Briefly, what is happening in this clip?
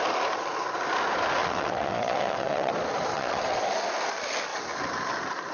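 Two sharp clacks of a skateboard on a rail.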